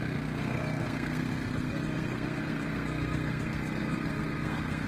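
Small petrol engine of a hydraulic rescue-tool power pack running steadily at constant speed, driving the pump for the spreader/cutter.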